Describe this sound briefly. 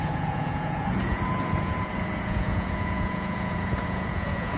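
Truck-mounted concrete boom pump's engine running steadily to raise and unfold the boom, with a steady hum and a higher whine.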